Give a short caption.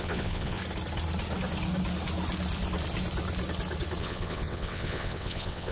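A belt-driven sugarcane crusher running steadily, powered by a small stationary engine with a fast, even knocking beat, while cane stalks are fed through and crushed between its geared rollers.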